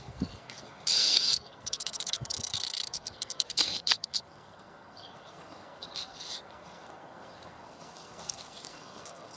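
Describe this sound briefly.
Raspberry leaves and canes rustling and brushing against the microphone.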